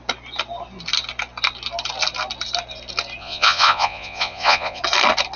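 Foil wrapper of a 2013 Panini Prizm baseball card pack crinkling and tearing as gloved hands rip it open. It makes a quick run of sharp crackles, loudest around three and a half seconds in and again near the end.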